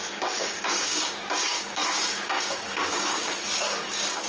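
Whole spice seeds (fennel, cumin, mustard and fenugreek) dry-roasting in a nonstick frying pan, stirred and scraped with a spatula: repeated scraping strokes, about two a second, over a light sizzle as the seeds are tossed across the hot pan.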